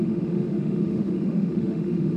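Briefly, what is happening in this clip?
Steady drone of an airliner's engines at low power during taxi, heard from inside the passenger cabin, with a few faint steady whining tones above the low hum.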